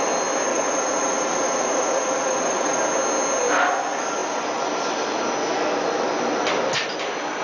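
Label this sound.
CNC machine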